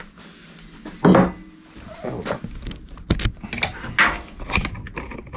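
Handling noise on a wooden workbench: one louder knock or scrape about a second in, then a run of short sharp knocks and light metallic clinks as a short steel box-section offcut is set down and the phone camera is picked up and moved.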